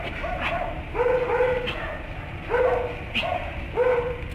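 A dog barking repeatedly, one or two barks at a time about every second and a half.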